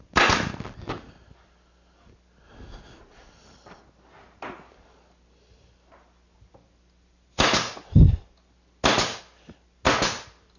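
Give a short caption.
Grex 18-gauge pneumatic brad nailer firing brads into plywood.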